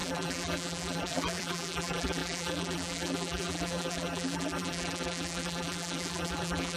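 Loud, steady rush of the Pailón del Diablo, a large waterfall plunging into the Río Pastaza gorge.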